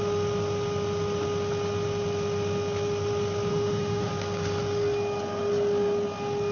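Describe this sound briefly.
A steady electrical hum, one held tone with overtones.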